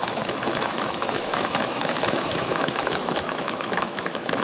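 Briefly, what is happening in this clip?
H0-scale model train double-headed by two electric locomotives rolling past.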